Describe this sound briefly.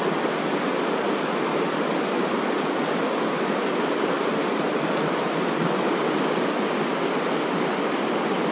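Steady rush of a river flowing over stones.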